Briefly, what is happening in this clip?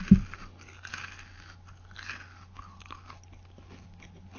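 Close-miked biting and chewing of a chocolate-covered Kit Kat wafer bar: scattered small crunches and mouth clicks.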